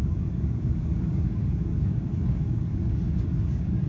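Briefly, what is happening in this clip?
Steady low rumble of a Boeing 747-400 in flight, engine and airflow noise heard inside the passenger cabin during the climb after takeoff.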